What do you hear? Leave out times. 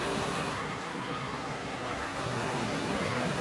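Steady rushing noise of ocean surf and wind, with a low steady hum in some stretches.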